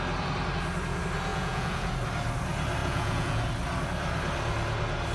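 YTO 904 tractor's diesel engine running steadily under way, heard from inside the cab.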